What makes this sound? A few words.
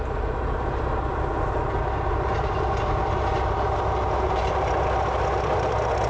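diesel locomotive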